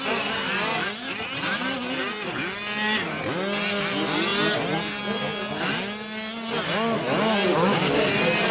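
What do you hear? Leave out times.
Several 1/5-scale RC off-road trucks' small two-stroke gas engines revving up and down as they race. Their pitches rise and fall and overlap throughout.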